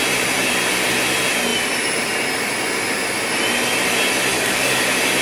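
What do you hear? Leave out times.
Countertop blender running steadily, blending a lime mixture.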